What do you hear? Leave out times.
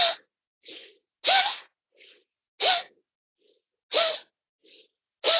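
A person doing forceful rhythmic yoga breathing: a long breath to begin.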